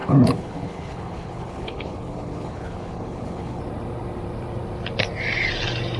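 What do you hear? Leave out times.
Steady low hum of a boat motor that slowly grows louder.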